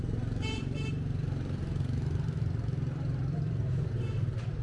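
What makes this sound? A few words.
motorbike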